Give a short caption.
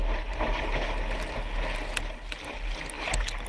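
Choppy lake water splashing and sloshing against a vintage hydroplane's wooden hull and washing over its deck, with a steady low rumble underneath.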